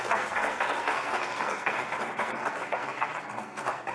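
Audience applauding, a dense patter of many hands that begins to die down near the end.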